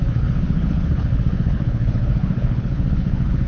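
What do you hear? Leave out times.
Urban road traffic: a steady rumble of cars and buses running past.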